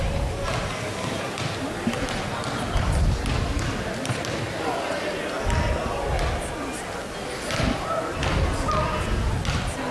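A basketball bouncing on a hardwood gym floor in a few scattered thuds, with people chattering in the background.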